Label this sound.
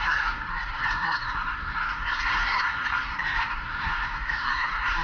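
geese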